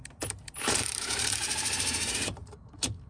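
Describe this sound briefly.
Small electric screwdriver running in short bursts as it backs out dashboard trim screws.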